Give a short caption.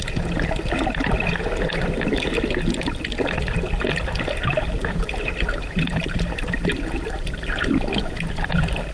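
Underwater sound through a submerged camera.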